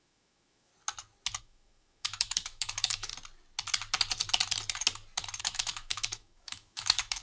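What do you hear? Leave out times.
Typing on a computer keyboard.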